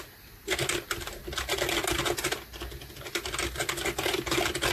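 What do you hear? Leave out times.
Fast, continuous typing on a membrane computer keyboard: a dense run of key presses with a few brief pauses.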